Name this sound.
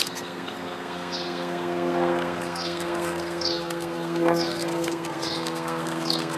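engine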